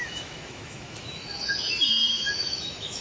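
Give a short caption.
Birds calling: short whistled chirps and rising-and-falling notes.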